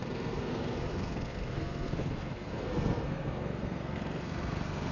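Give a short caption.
Go-kart engine heard from the kart's onboard camera, its pitch rising and falling with the throttle through the corners.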